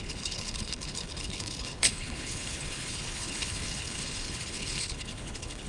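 K'nex two-speed gearbox driven by its small electric motor, plastic gears whirring and ticking steadily with a high whine. About one and a half seconds in there is a single sharp click, and for the next three seconds the whirr is fuller and rougher before settling back.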